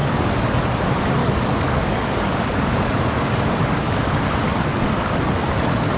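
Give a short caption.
Steady rushing water noise, even and unbroken.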